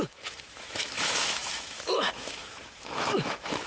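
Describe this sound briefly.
Hands squelching and splashing in a shallow muddy puddle while groping for fish, with three short wet slurps that drop quickly in pitch.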